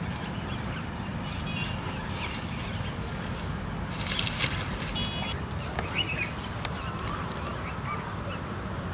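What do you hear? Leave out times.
Rural outdoor ambience.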